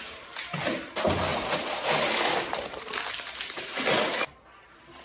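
Plastic food packaging rustling and crinkling as groceries are handled and shifted on a cupboard shelf. The rustling stops abruptly about four seconds in.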